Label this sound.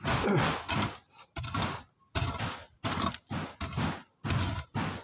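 hoe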